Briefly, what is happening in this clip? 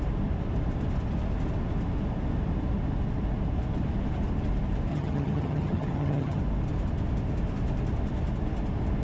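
Semi-truck at highway cruising speed, heard inside the cab: a steady low engine drone mixed with tyre and road noise, with a faint steady whine above it.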